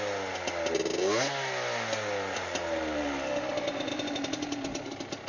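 Derbi Senda 50 supermoto's 50cc two-stroke engine blipped once. Its pitch jumps up about one and a half seconds in, then sinks back over about two seconds to a steady idle.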